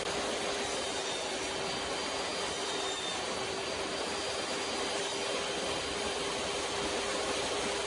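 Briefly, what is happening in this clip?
Table saw running steadily with a faint whine while notches are cut into wooden legs.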